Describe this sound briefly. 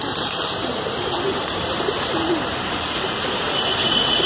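Domestic pigeons (desi high flyers) cooing, with low coos coming again and again from the flock.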